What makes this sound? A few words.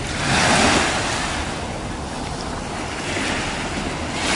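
waves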